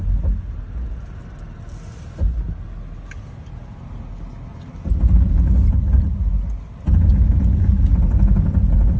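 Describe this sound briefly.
Vehicle driving on a rough dirt trail, heard from inside the cabin.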